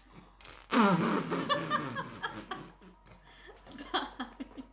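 A person's non-speech vocal sound with a falling pitch about a second in, among scattered sharp clicks.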